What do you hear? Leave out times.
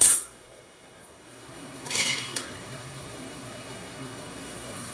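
Steel cookware clinking and knocking as a kadai of hot jaggery syrup is lifted and poured through a steel tea strainer.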